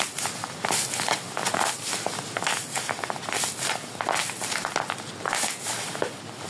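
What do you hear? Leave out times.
Paper crinkling and crackling as a handmade paper blind bag is opened and the puffy paper squishy inside is squeezed and handled: dense runs of sharp crackles with short pauses between them.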